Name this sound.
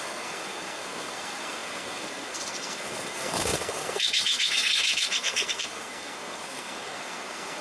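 Steller's jay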